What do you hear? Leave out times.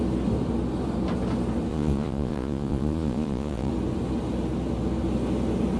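JCB backhoe loader's diesel engine running steadily as the machine works over loose soil.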